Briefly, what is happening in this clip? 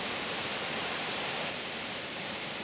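Mountain stream rushing and splashing over boulders and small cascades, a steady rush of water.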